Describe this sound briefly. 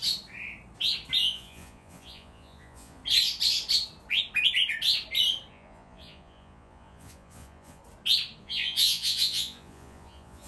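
Red-whiskered bulbul singing.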